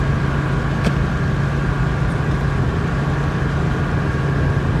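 Steady mechanical drone of distant engines: a constant low hum with a faint, steady higher whine over a noise haze. There is a single sharp click about a second in.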